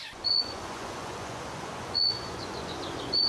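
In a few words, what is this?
thrush nightingale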